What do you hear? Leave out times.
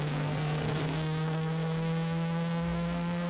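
Single-seater race car engine recorded on board at speed, very loud.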